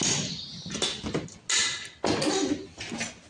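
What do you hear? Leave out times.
Footsteps crunching and scuffing on a gritty concrete floor scattered with plaster and tile debris, in an irregular walking rhythm.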